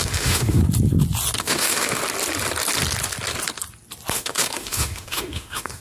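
Plastic cereal bag crinkling and rustling as a gloved hand rummages through the loose cereal rings inside, in quick irregular crackles with a short pause a little past halfway.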